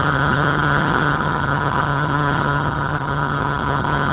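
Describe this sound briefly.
Steady diesel train engine noise, a low hum under an even hiss, with the Class 43 HST power car approaching.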